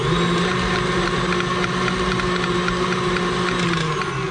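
KitchenAid stand mixer running with its wire whisk beating soft cream cheese and butter, with a fast, even ticking over the motor's steady tone. The motor's pitch steps up just after the start as the speed is raised, then winds down and quietens near the end.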